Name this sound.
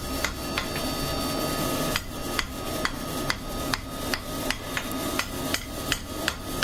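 hammer on anvil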